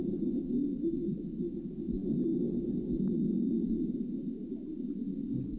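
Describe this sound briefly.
Muffled underwater ambience.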